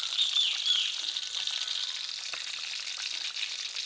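Pork belly pieces deep-frying in hot oil in a wok: a steady, dense sizzle full of fine crackles. The skin is already crisp, near the end of frying.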